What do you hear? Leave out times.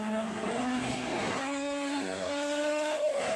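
Small hatchback race car's engine driven hard at high revs, its pitch climbing through each gear and dropping back at each shift or lift, over several separate runs.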